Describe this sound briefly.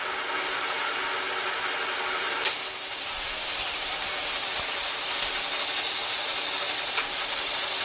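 Metal lathe running under power, its gear train and feed drive whirring steadily while a threading tool cuts passes on a steel part.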